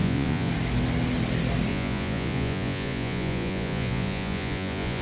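A vehicle engine running steadily with a low, even hum, under a steady hiss.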